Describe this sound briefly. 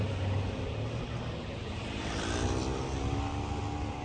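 City road traffic.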